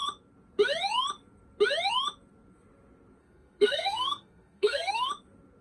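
Custom lockdown alarm tone from a Pertronic evacuation amplifier, played over its loudspeaker. Short tones rise in pitch, three of them about a second apart, then a pause of about two seconds, then three more.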